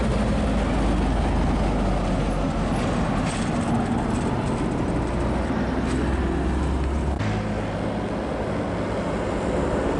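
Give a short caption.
Mitsubishi Fuso Canter light trucks' diesel engines running as they drive past on the road, with tyre and traffic noise.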